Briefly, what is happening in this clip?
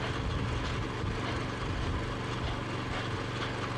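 Miniature ride-on steam train running with a load of passengers: a steady low hum with faint, repeated clicks.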